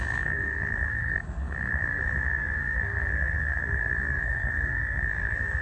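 A steady high-pitched trill from a night-calling animal, one unbroken note except for a brief pause about one and a half seconds in, over a low rumble.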